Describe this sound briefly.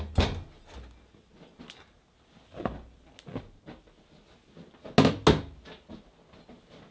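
Kitchen knocks and clinks as dry ingredients are measured into a glass mixing bowl: a glass measuring cup and a metal spoon knock against the bowl and a spice tin.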